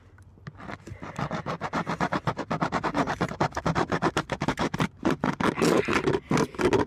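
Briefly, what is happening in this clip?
A knife sawing through a crushed plastic drinks bottle to cut it in half.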